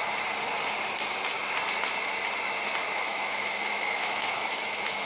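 Evening insect chorus: crickets trilling steadily in an unbroken drone, with faint scattered ticks and crackles from a small campfire burning in a fire ring.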